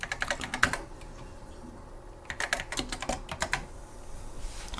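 Keystrokes on a TRS-80 Model I keyboard, typing short commands in two quick bursts: one about a quarter-second in, another about two and a half seconds in.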